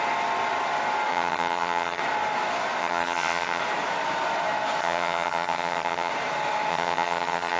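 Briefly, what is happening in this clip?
Bavelloni PR/88 vertical straight-line glass edging machine running, its eight spindle motors and conveyor giving a steady mechanical hum.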